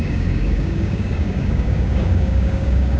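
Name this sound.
vehicle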